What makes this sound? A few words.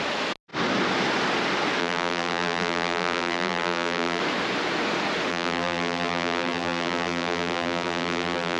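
stream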